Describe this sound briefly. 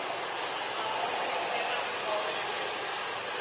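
Steady outdoor background noise.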